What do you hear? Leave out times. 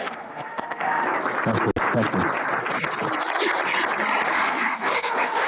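A roomful of people applauding, dense clapping mixed with voices.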